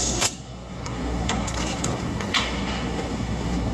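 Compressed air hissing briefly from an air nozzle pressed into the hub of the blister machine's film-roll shaft, ending in a sharp click. Another sharp click comes about two seconds later, over a steady low machine hum.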